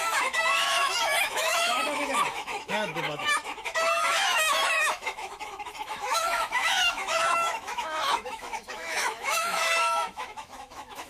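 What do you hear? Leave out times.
A flock of chickens calling over one another in a constant din of short, overlapping calls.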